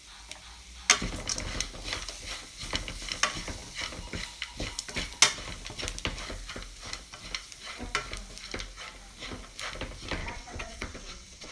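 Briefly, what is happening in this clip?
Chocolate-coated corn kernels sizzling in a hot nonstick pan.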